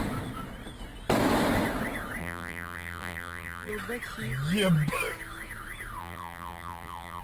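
Two loud bangs about a second and a half apart as the garbage truck's compactor bursts something in its load, setting off a nearby car alarm. The alarm warbles up and down, then switches to rapid falling chirps about five and a half seconds in.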